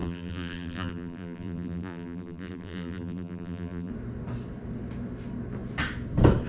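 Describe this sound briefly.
Kitchen clatter of dishes and utensils knocking and clinking as dog food is prepared.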